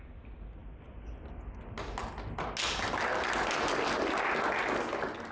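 A small audience applauding: a few scattered claps about two seconds in swell into steady applause, which fades out near the end.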